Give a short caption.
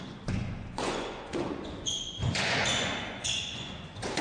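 Squash rally.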